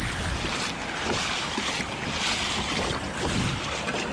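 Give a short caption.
Wind buffeting the microphone over water lapping at a kayak, with a few sharp knocks.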